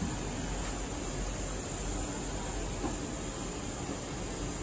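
Steady cabin noise inside a Boeing 737-800 airliner: the hum of engines and rushing air, with a small tap about a quarter second in and another about three seconds in.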